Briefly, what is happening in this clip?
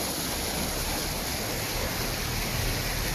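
Muddy floodwater rushing in a swollen wadi after heavy rain, spilling over a concrete edge in a steady, even rush of water.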